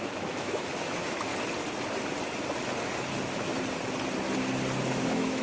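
Water rushing and splashing down smooth rock slabs in a waterfall cascade, a steady, full hiss.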